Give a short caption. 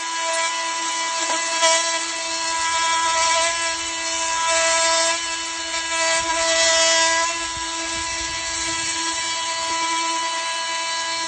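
Oscillating multi-tool with a plunge-cut blade cutting a section out of a timber door frame: a steady high-pitched buzz that swells and dips as the blade bites.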